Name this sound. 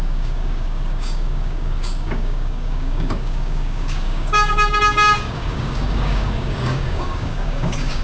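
bus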